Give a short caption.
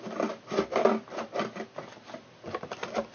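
Scissors cutting through a cardboard shoebox lid.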